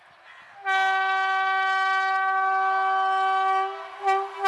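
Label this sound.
train horn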